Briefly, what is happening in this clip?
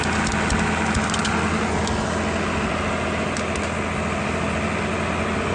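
John Deere tractor's diesel engine running.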